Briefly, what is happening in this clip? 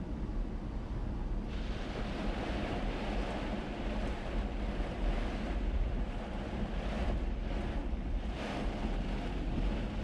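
A car driving on rain-soaked, flooded roads: a steady low rumble of engine, road and wind noise.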